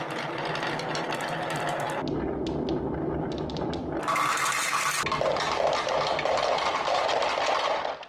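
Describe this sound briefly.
Glass marbles rolling down the wavy grooves of a wooden HABA marble slope: a continuous rolling rumble with many small clicks of marbles knocking together.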